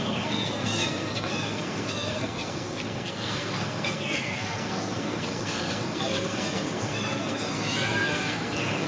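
Animal calls outdoors: many short high chirps and a few longer whistles that fall in pitch, about three and a half seconds in and again near the end, over a steady background hiss.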